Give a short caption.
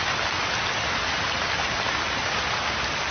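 Steady rain falling: an even hiss with scattered drop ticks.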